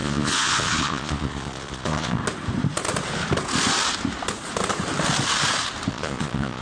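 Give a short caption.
Fireworks going off all around: a dense, irregular run of sharp firecracker bangs, with several spells of hissing crackle.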